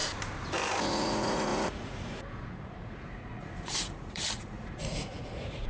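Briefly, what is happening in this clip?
Handling sounds of the Peleg Design Sugar House, a glass snow-globe sugar bowl: scattered sharp clicks and taps of the glass globe and its lid, with a short rush and a softer rustle of sugar sliding inside it as the lid comes off and the sugar is tipped out.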